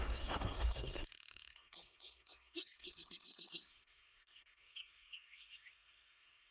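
A songbird singing: a run of high chirps and sweeping whistles ending in a quick trill, then a few fainter calls. A low rustling noise, likely handling of the detector or mic, underlies the first second and stops abruptly.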